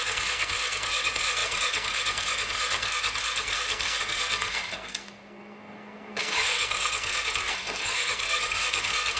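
1995 Polaris Magnum 425's single-cylinder four-stroke engine cranking over on its electric starter without firing, with an even chugging beat over the starter whine. Two cranking runs of about five seconds each, with a short break about halfway. The engine is being cranked to see whether the fuel pump delivers gas, and none comes yet.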